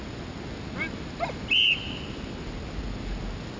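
A single short, high blast on a dog-training whistle, about one and a half seconds in: the recall cue telling the dog to come to front. Two faint falling chirps come just before it.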